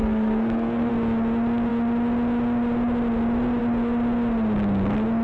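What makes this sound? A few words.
snowmobile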